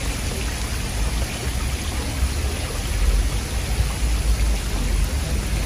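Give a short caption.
Steady hiss of water, rain or running water, over an uneven low rumble that swells a few times.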